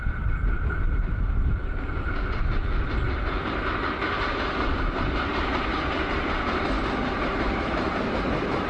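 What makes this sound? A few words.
train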